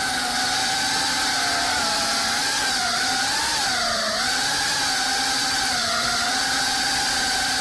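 FPV drone's brushless motors and propellers whining loudly, heard from the camera on board, the pitch wavering slightly up and down with the throttle over a steady hiss of airflow.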